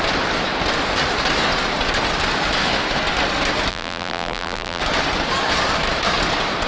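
Indoor sports-hall ambience: a steady murmur of crowd and hall noise with scattered sharp knocks and clacks.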